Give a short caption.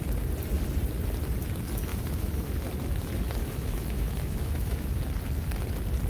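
Rain falling on a wet city sidewalk and street, under a heavy, steady low rumble that is the loudest part of the sound.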